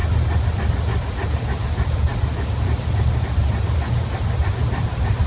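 Dog panting softly and rhythmically, about three breaths a second, over a low steady rumble.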